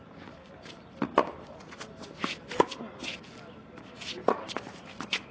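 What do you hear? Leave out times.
Tennis balls being struck and bouncing on a hard court: sharp pops.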